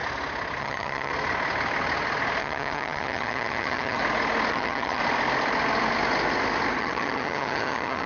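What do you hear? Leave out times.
Heavy eight-wheeled military truck's diesel engine running steadily as the truck drives across a floating pontoon bridge.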